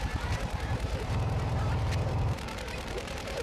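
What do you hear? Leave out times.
Loud, dense soundtrack played in reverse: heavy pulsing bass under voice-like sounds that cannot be made out as words.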